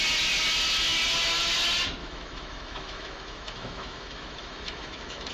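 Antique sawmill running: a loud hissing noise with faint whining tones cuts off abruptly about one and a half seconds in. The belt-driven machinery then keeps running steadily with light scattered clicks and knocks.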